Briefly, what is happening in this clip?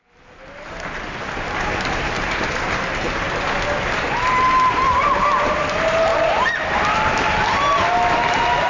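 Concert-hall audience applauding.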